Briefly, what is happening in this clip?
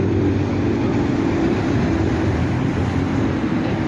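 A motor vehicle's engine running close by on a city street.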